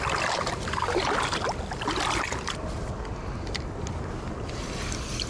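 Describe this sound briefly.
Water splashing and lapping around an inflatable float tube at sea.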